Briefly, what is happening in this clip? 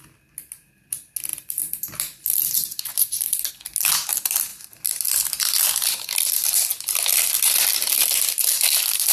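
Thin plastic packaging of a L.O.L. Surprise toy ball crinkling and tearing as it is unwrapped by hand.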